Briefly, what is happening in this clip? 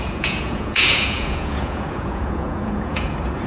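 Sharp metallic clicks from a vintage Motobecane road bike's brake levers and caliper brakes being squeezed and let go during a function check.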